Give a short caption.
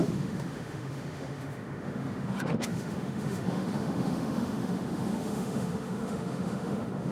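Steady low road and engine rumble heard inside a car's cabin while driving at highway speed, with a few brief sharp knocks.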